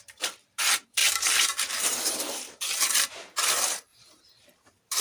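Steel mason's trowel scraping and pushing wet cement mortar: a few short strokes, one longer drawn-out stroke about half a second in, then two more before it stops about a second from the end.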